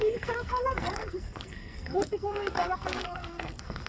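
Footsteps on stone trail steps going downhill, a run of light scuffs and taps, with a person talking quietly in the background.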